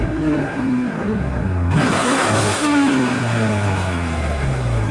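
Car engine revved twice. The first rev is falling back from high revs. The second snaps up about two seconds in, then winds down slowly toward idle.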